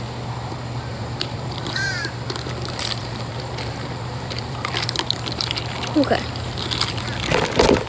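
A sharp click as the cap of a plastic water bottle is pulled open, followed a moment later by one faint crow caw, then a few small faint clicks while the bottle is drunk from.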